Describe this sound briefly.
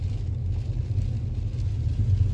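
Steady low rumble of a car driving, heard from inside the cabin: road and wind noise, with no distinct knocks or taps.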